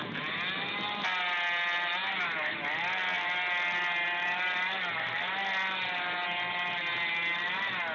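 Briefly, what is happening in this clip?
Two-stroke chainsaw carving a wooden log, the engine revving up and down over and over as the chain goes in and out of the cut.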